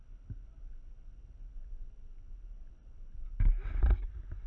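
Wind rumbling on the microphone, with two loud gusts of buffeting about three and a half and four seconds in.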